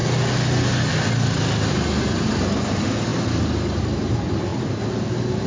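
Low, steady rumble, swelling briefly about a second in.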